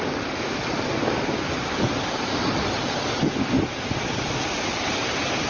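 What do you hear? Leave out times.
River water rushing over a low concrete weir and through shallow rapids: a steady rush of noise, with rumbling wind on the phone's microphone.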